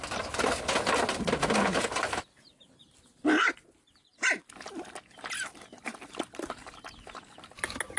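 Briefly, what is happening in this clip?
Chickens clucking softly while puppies feed, with many small quick clicks of eating and lapping.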